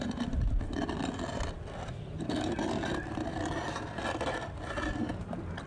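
Wooden pestle scraping and churning against a clay bowl as soaked almond and poppy-seed paste is ground into milk for sardai, with an occasional knock of wood on clay.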